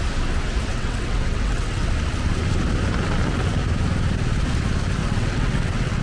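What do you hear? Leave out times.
Heavy rain falling, with cars passing on the wet road: a steady hiss of rain and tyre spray over a low engine rumble.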